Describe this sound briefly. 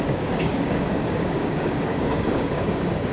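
Freight train of covered hopper cars rolling past at steady speed: steel wheels running over the rails with a continuous, even noise.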